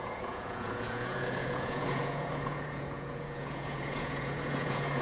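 Electric kitchen-appliance motor spinning up and running with a steady hum and whine, starting to wind down at the very end.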